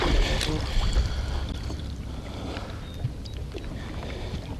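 Low, steady wind rumble and water lapping against a small fishing boat, with a few light knocks.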